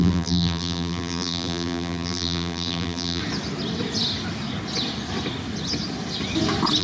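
A bird calling: short, high, falling chirps repeated about twice a second. A brief lower animal sound with a click comes about six and a half seconds in.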